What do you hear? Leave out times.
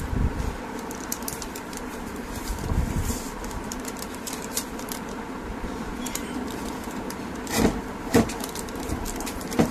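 Handling of a plastic photo sheet and a small acrylic block: crinkly rustling and small clicks as a backing film is peeled away.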